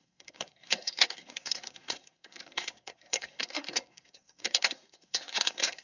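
Side cutters snipping wires off a CRT monitor's chassis, with the wires and plastic parts being handled: a run of sharp, irregular clicks and snaps.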